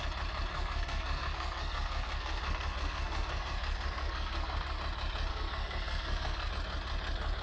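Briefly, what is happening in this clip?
Vehicle engine running steadily with a regular low throb.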